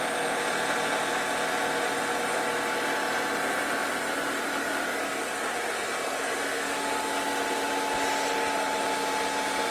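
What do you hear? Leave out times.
CNC-converted wood lathe running with its cutter taking a pass on a spinning wooden spindle blank, cutting wood.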